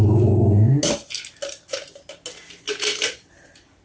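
A cat's low, steady growl for about the first second, then a string of small sharp clicks and clinks as a metal knob is fitted and screwed onto a wooden drawer front.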